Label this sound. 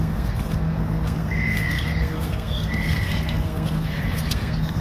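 bird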